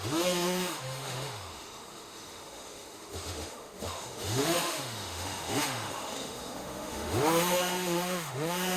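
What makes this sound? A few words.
power tool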